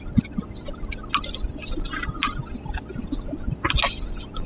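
Hydraulic brake lever clamp being twisted along a bike handlebar: scattered small clicks and rubs of the clamp and gloved hands, with a sharper click about four seconds in.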